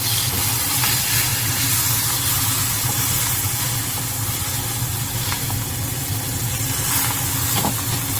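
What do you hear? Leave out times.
Block of beef round searing in olive oil in a frying pan.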